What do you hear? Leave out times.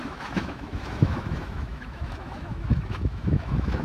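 Wind buffeting the microphone over shallow sea water.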